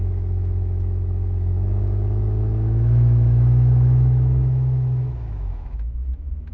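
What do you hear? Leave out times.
Jeep Wrangler JK V6 exhaust through a Dynomax Super Turbo axle-back muffler, heard at the tailpipes as the Jeep drives.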